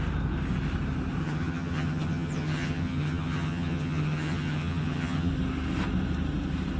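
Steady low hum of an engine running at a constant idle, with wind on the microphone.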